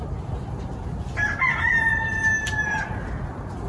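A rooster crowing once: a single faint call of about a second and a half that holds its pitch and sinks slightly toward the end.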